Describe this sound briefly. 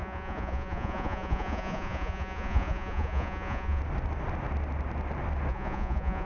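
Loud, continuous road-traffic noise from cars passing close by on a bridge deck, with a heavy low rumble underneath.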